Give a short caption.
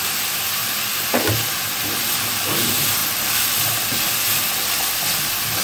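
Diced turkey and onion sizzling in oil in a non-stick frying pan, a steady hiss. A wooden spatula stirs it, scraping and knocking against the pan a few times.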